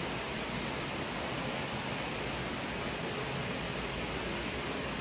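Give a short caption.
Steady rush of water from an atrium fountain spilling over rocks into a pool: an even, unchanging hiss with a low rumble beneath.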